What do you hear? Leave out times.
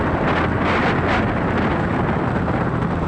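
Wind rushing and buffeting over the phone's microphone while riding a motorcycle, in repeated gusts.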